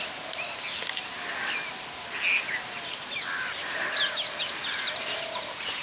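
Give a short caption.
Several wild birds calling over each other in forest: many quick chirps, whistles and short falling notes, over a steady high-pitched hiss.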